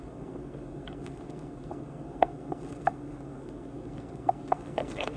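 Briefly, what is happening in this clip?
Light handling noises.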